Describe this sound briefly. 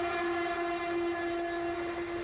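A WCAM-1 electric locomotive's horn sounds one long blast as an express train races through.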